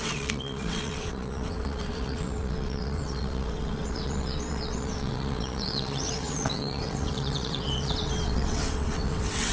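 Steady low background rumble with a faint constant hum, and birds chirping repeatedly in the background from about two and a half seconds in until near the end.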